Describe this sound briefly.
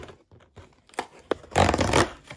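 Packaging being handled.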